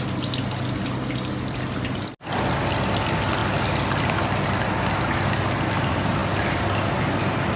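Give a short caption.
Steady trickling and dripping water, as of hot-spring water running into a rock bath.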